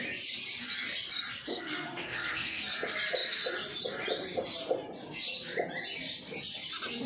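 House sparrows chirping continuously, a busy run of short high chirps that barely pauses.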